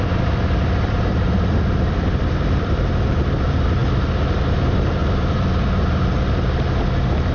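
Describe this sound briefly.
Harley-Davidson touring motorcycle's V-twin engine running at steady cruising speed, with wind and road noise.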